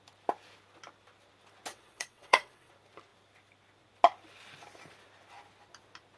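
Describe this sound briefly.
Scattered sharp clicks and light scraping of a thin metal pick working around the rim of a round LED spotlight's lens, digging out the sealant so the lens can come off.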